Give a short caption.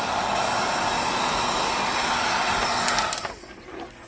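Heat gun blowing steadily, heating the RC nitro engine to free a stuck part.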